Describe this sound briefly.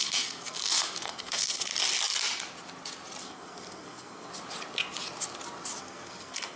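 A Panini sticker packet being torn open.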